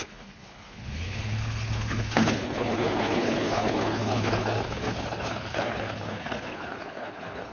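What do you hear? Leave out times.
Plow-equipped Ram 1500 pickup driving away across a slushy lot.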